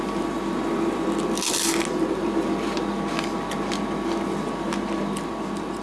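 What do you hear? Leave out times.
Ice cream being eaten with a metal spoon from a paper cup.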